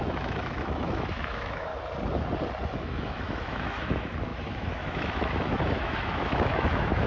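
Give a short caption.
Bell 429 twin-turbine helicopter hovering low, with continuous rotor and turbine noise.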